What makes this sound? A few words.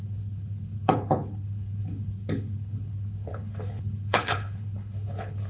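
objects handled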